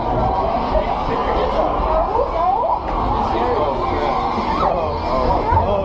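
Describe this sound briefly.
Loud, dense haunted-attraction din: indistinct voices over a steady droning soundtrack, with a few short rising and falling cries.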